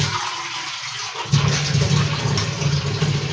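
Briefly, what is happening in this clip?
Tap water running into a stainless steel sink while steel pots and containers are rinsed.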